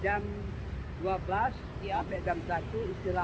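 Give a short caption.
A man and a woman talking in Indonesian, over a steady low rumble of street traffic.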